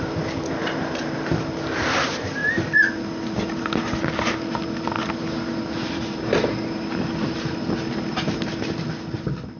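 Pembroke Welsh corgi puppy giving one short, high whimper about two and a half seconds in, over scattered small taps and clicks.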